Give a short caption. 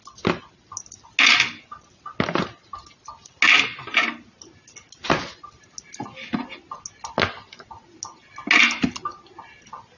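Irregular clicks and knocks of clear plastic steamer baskets and a utensil being handled as steamed wontons are moved on the perforated tray.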